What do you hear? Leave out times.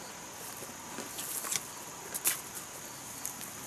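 Leaves and branches rustling and twigs crackling as someone moves through undergrowth and pulls fruit from a tree, in irregular clicks and snaps.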